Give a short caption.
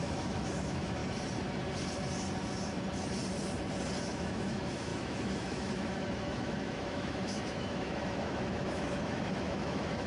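Autorack cars of a BNSF freight train rolling past close by.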